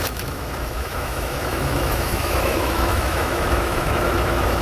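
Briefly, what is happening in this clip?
Steady engine and road noise of a vehicle travelling along a narrow road, with a low wind rumble on the microphone.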